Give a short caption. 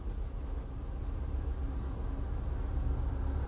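Amtrak Downeaster's GE P42DC diesel locomotive approaching: a low engine rumble that grows steadily louder.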